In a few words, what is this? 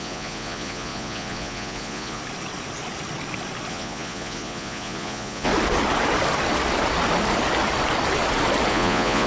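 creek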